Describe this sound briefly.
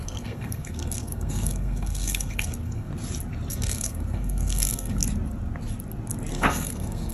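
Fingers mixing and mashing cooked rice into lentil curry on a plate: soft, wet squishing with a run of small, irregular clicks.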